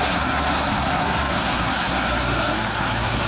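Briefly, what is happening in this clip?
Kubota M6040SU tractor's diesel engine running steadily as the cage-wheeled tractor pushes through flooded paddy mud.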